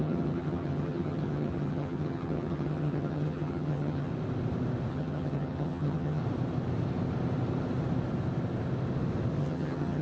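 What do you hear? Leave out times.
Jeep Cherokee's 2.2-litre Multijet four-cylinder turbodiesel at full throttle, heard from inside the cabin while accelerating hard at motorway speed.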